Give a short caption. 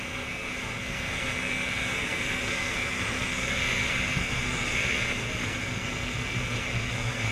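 New Zealand-style jet boat running at speed: a steady engine drone over the rush of water along the hull.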